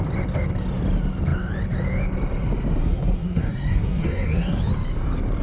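An electric RC car's motor whining as it drives, the whine rising in pitch several times as the throttle is opened, over tyre rumble on pavement and a steady low hum.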